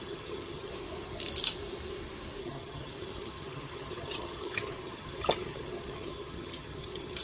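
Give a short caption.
Small kitchen knife cutting broccoli florets off the stalk: scattered crisp clicks and snips.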